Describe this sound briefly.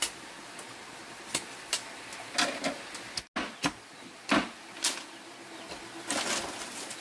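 Split bamboo strips and poles clacking and knocking against each other as they are picked up and handled.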